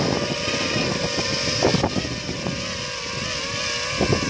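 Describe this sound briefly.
DJI FPV drone's propellers whining steadily as it lifts off and flies.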